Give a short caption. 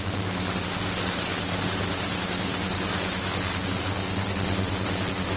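Ultrasonic cleaning bath running steadily with a glass container in its water. The sound is a low hum with overtones under a dense hiss from the cavitating water, plus a thin, steady high tone.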